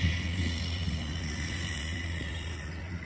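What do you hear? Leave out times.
Cessna Caravan's Pratt & Whitney PT6A turboprop running as the plane taxis past, a steady low propeller drone under a high turbine whine. It grows fainter as the aircraft moves away.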